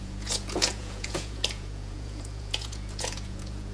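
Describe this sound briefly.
Silicone spatula pressing and scraping thick tomato sauce through a stainless steel conical strainer (chinois): irregular soft clicks and scrapes against the perforated metal, over a steady low hum.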